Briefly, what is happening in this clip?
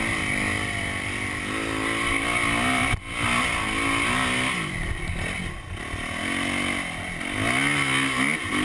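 Yamaha dirt bike engine heard on board from the rider's camera, its revs climbing and dropping again and again as the throttle is worked and the gears change.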